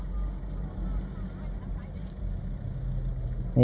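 Low, steady rumble of vehicle engines idling, with a faint high insect buzz over it.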